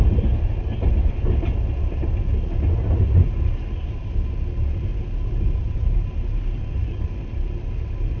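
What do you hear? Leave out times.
Passenger train running, heard from inside the carriage: a steady low rumble.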